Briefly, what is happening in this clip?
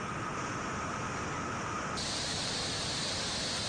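Floodwater surging through open dam spillway gates: a loud, steady rush of water.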